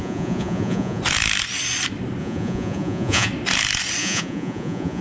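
Cordless power driver spinning out valve cover bolts on an LS V8 cylinder head in three short bursts, the longest about a second, each with a thin whine from the motor.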